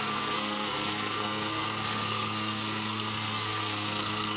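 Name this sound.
lawn mower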